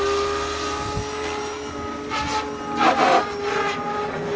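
Goblin Urukay radio-controlled helicopter in flight overhead: a steady motor and rotor whine, its pitch dipping slightly partway through. A few rushing swishes of the blades come through, the loudest about three seconds in.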